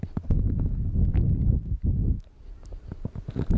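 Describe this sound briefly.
Strong wind buffeting the microphone.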